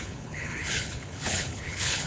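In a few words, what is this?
broom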